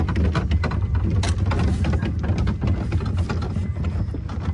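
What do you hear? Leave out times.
Small farm ride train's open cars rolling along: a steady low rumble with constant irregular rattling and clacking.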